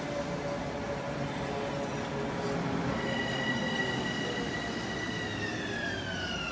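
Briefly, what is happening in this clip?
LIRR M7 electric multiple-unit train moving slowly at the platform, with its electric propulsion whining over a low rumble. The whine holds steady.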